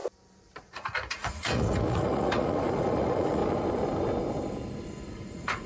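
Iwatani cassette gas stove lit: a few small clicks from the knob, then a sharp igniter click about one and a half seconds in and the burner's steady flame hiss. The hiss grows quieter a few seconds later.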